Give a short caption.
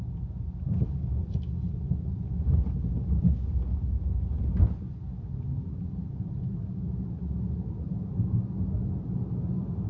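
Car driving on city roads: a steady low rumble of road and engine noise.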